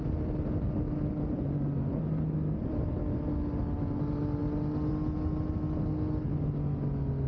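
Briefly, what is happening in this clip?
Yamaha MT-09 inline-three with an Akrapovič exhaust under way, its engine note climbing slowly, holding steady.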